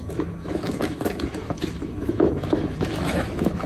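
Handling of a canvas tote bag: rustling and small clicks as a metal strap clasp is fitted to the bag's D ring, with one sharper click about two and a half seconds in.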